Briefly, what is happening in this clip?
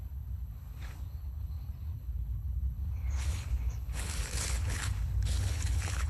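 Low steady wind rumble with faint bird chirps.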